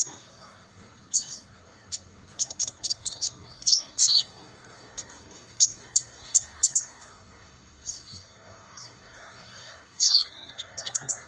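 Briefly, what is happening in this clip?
Konin sunbird chirping in quick runs of high, thin, sharp notes with short pauses between runs. Softer, lower warbling from other birds runs beneath it.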